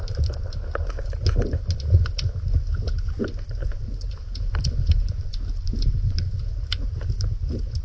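Underwater sound picked up by a submerged camera: a dull low rumble of water movement with many small, irregular clicks and ticks scattered throughout.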